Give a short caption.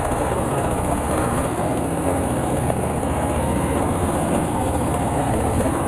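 Horizontal single-cylinder diesel engine running steadily, belt-driving a coconut husk decorticator.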